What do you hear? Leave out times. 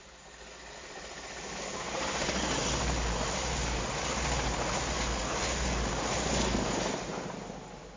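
Diesel multiple unit express passing at speed.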